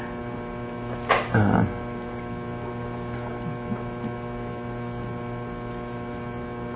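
Steady electrical mains hum with a row of evenly spaced overtones, and one brief noise about one and a half seconds in.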